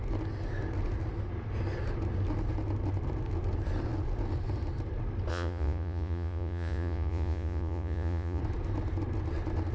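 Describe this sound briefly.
Steady wind rumble and tyre noise picked up by an action camera on a road bike climbing on tarmac.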